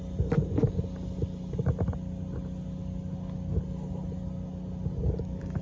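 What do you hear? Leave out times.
An engine idling with a steady low hum, with scattered, irregular clicks and knocks over it.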